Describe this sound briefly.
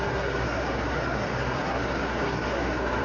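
The Al-Jon Model 400 logger/baler's engine running steadily, with a constant high whine over the engine noise.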